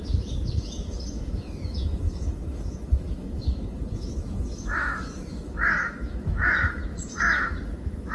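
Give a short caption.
Forest bird ambience: a large bird gives loud calls, singly and in runs of five, over fainter high chirping of smaller birds and a steady low rumble.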